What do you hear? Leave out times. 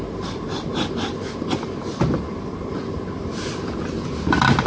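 Knife cutting ridged gourd (luffa) on a cutting board: a few irregular sharp taps of the blade on the board, with soft scraping and handling noise between them.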